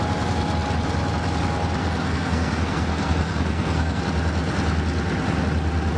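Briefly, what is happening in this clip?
Freight cars (covered hoppers and flatcars) rolling past close by: a steady heavy rumble with rhythmic clickety-clack of wheels over rail joints.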